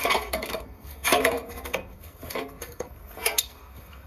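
Sheet-metal gutter parts clinking and clattering as they are handled, in several short bursts, over a steady low hum.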